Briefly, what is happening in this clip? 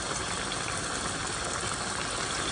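A steady stream of hot water is poured from a kettle into a pan of chicken curry to make the gravy, splashing into the pan without a break.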